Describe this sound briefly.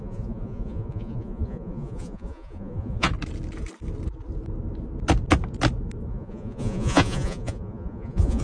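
Close-up food-handling sounds: repeated scrapes, crackles and clicks of utensils against dishes. A flat server cuts through crisp pastry on a metal tray, and a spoon scrapes into watermelon flesh, over a steady low hum.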